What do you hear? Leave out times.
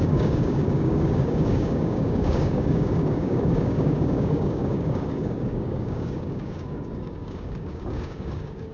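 Airbus A320 landing, heard from inside the passenger cabin.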